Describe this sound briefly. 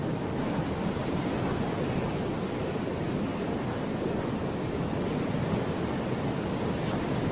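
Steady, even rushing noise with no pitch or rhythm, the masking layer of a subliminal audio track.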